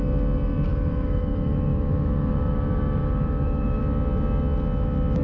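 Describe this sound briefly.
An airliner's jet engines running at takeoff power, heard inside the cabin during the takeoff roll: a loud, steady, deep rumble with a layer of steady engine whine.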